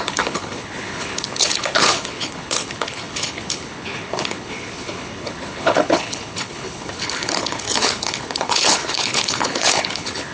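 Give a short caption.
Clear plastic shrink-wrap on a cardboard box being picked at with fingernails and torn off, crinkling and crackling in scattered bursts.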